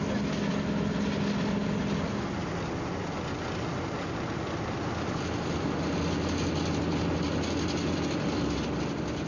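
Diesel engines of asphalt-paving machines running steadily: a continuous low drone with a wide mechanical rumble, a little louder in the first and last thirds.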